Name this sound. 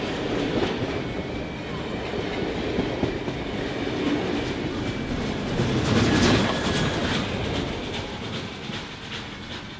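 steam train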